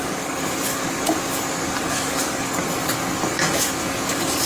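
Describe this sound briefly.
Wooden spatula stirring and scraping a thick flour-and-milk sauce in a nonstick frying pan, with a few sharp knocks of the spatula on the pan.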